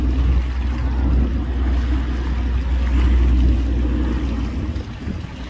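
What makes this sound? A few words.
wind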